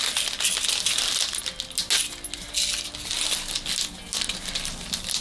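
Handling and opening a small jewellery package: rustling and crinkling of the wrapping with a scatter of sharp clicks and light clinks from the necklace inside, the sharpest click a little over one and a half seconds in.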